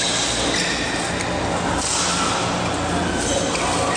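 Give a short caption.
Busy indoor badminton hall: shuttlecock hits and shoe squeaks from play on the courts.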